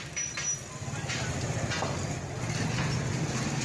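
Beaten egg frying on a hot flat steel griddle with a steady sizzle. There are a few sharp metal scrapes and clicks from the spatula, the first about half a second in, over a steady low hum.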